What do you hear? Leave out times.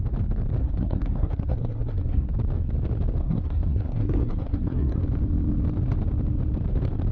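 Motorcycle riding at highway speed: wind rushing over the camera microphone, over steady engine and road noise.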